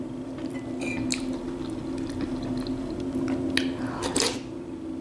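Eating borscht with a metal spoon: chewing, with a slurp from the spoon about four seconds in and a few small clicks. A low steady hum runs underneath.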